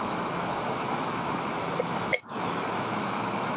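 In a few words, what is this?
noise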